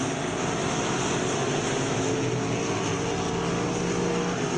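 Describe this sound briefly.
Dirt-track stock car engines running and revving as the cars circle the oval.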